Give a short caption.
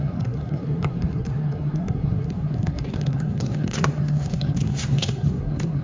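Clear plastic film crinkling and crackling as it is peeled and handled against a computer's plastic housing.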